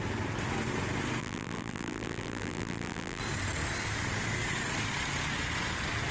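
Steady low rumble of a vehicle engine running, with street noise.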